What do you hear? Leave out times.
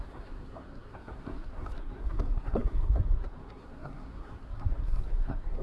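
Small waves lapping and slapping irregularly against a jon boat's hull.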